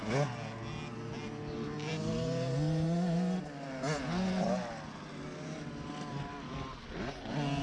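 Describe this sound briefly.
Youth motocross bike engines revving, the pitch rising and falling again and again as the riders accelerate and shift, with several engines overlapping.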